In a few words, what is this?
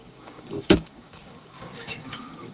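pickaxe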